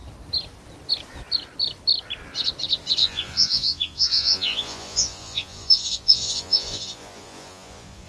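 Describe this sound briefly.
Bluethroat singing: single high chirps that come faster and faster.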